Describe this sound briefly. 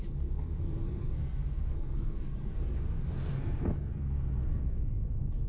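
Low, steady rumble of a small hatchback's engine and tyres, heard from inside the cabin while it is driven.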